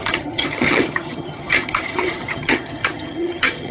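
Plastic treat-puzzle feeder being nosed and pawed by a dog: irregular hard plastic clicks and knocks, a few spread across the moment, as its parts shift.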